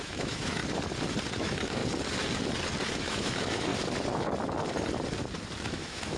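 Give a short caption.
Wind rushing over the microphone while riding a bicycle along wet, slushy paving, with steady tyre noise and many small rattles and clicks from the bike going over the paving stones.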